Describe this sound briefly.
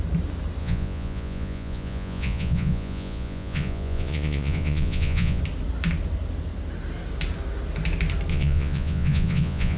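Typing on a computer keyboard: quick runs of sharp keystroke clicks broken by short pauses, over a low steady hum.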